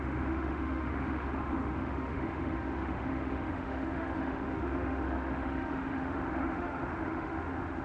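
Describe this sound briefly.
Jet airliner's engines running at takeoff thrust through the takeoff roll: a steady noise with a low hum underneath.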